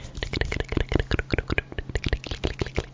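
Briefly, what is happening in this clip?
Fast, close-miked ASMR hand sounds and mouth sounds.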